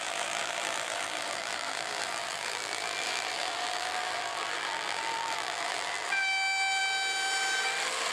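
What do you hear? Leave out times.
Demolition derby cars' engines running and revving, with pitch glides rising and falling over a dense steady noise.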